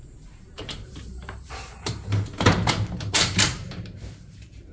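Sliding screen door being handled and shut, a run of clacks and knocks from the frame and latch, the loudest between about two and a half and four seconds in.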